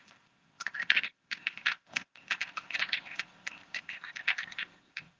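Typing on a computer keyboard: irregular runs of key clicks from about half a second in until shortly before the end.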